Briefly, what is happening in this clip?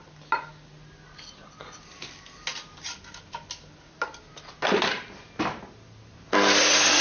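Scattered light taps and knocks of wood and a dagger being handled.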